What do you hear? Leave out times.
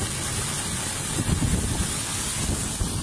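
Tractor engine running while its side-mounted rotary road brush spins against the curb and asphalt, sweeping away soil and grass: a steady mechanical noise with a high hiss.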